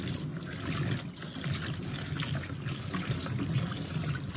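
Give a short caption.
Kitchen tap running into a stainless steel sink full of peppers while a hand swishes and rubs them in the water.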